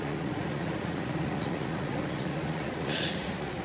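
City bus engine running steadily, heard from inside the cabin as a low hum, with a short hiss about three seconds in.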